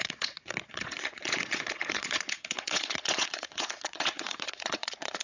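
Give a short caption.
Thin plastic bag crinkling and rustling as a squishy toy is worked out of it by hand.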